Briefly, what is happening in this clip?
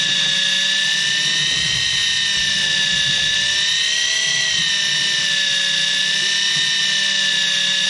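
Electric fishing reel motor whining steadily as it winds in line with a fish on.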